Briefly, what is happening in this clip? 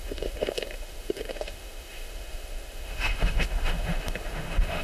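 Muffled underwater sound of water moving around a submerged GoPro.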